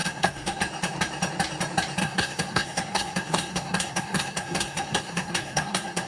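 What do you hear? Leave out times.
Small model showman's steam engine running on compressed air, with a rapid, even clicking from the ratchet of its mechanical lubricator.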